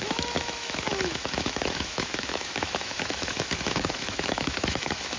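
Steady rain falling on leaves and leaf litter: a dense, irregular scatter of separate drops striking.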